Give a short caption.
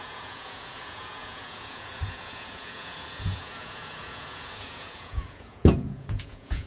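A small electric motor or blower running with a steady whir, with a few light knocks.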